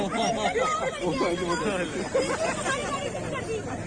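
Several people talking over each other at once, a heated, overlapping exchange of voices.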